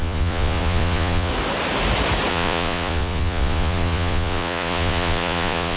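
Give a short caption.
Waterfall at the Plitvice Lakes.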